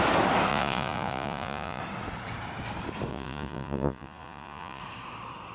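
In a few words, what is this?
passing vehicle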